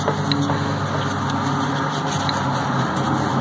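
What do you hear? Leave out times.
A Kohler spin-on oil filter being slowly unscrewed by hand.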